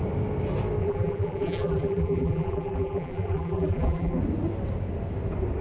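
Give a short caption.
Tobu 10030 series electric commuter train running at speed, heard from inside the car: a steady rumble of wheels on rail with scattered rail-joint clicks.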